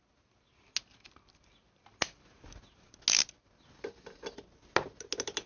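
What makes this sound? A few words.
hand tools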